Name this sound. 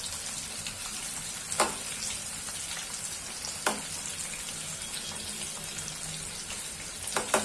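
frying chicken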